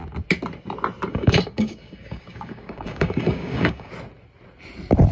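Close handling noise: quick clicks, clatter and rustling of small objects being moved, with one heavy thump about four and a half seconds in.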